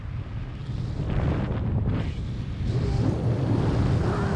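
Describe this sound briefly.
Wind rushing and buffeting over a skydiver's camera microphone under an open parachute canopy, with a low rumble throughout and several louder gusts of air noise.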